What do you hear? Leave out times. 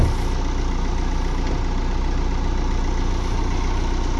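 Car engine idling steadily, a constant low hum.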